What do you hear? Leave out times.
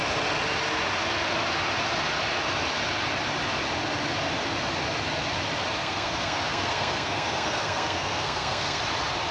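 Boeing 787-9 Dreamliner's twin General Electric GEnx-1B turbofan engines running on final approach and through touchdown and rollout: a loud, steady jet noise.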